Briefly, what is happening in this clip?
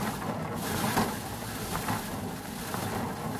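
Wooden foot-pedal rice thresher running steadily: its wire-toothed drum whirs and rattles as rice stalks are held against it and stripped of grain.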